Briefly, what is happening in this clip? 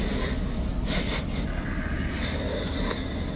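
A man sniffing and breathing unevenly as he cries, with a few sharp sniffs over a low room hum.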